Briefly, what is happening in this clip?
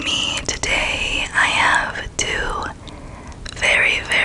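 A woman whispering into a close microphone, in short phrases separated by brief pauses.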